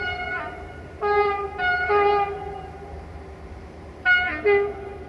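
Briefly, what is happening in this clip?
Electroputere 060-DA (LDE 2100) diesel locomotive 65-1300-6 playing its horns in rapid short blasts, hopping between several notes in a tune-like pattern.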